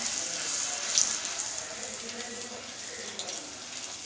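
Small semolina (rava) pani puris deep-frying in hot oil: a steady sizzle with fine crackling, and a louder crackle about a second in.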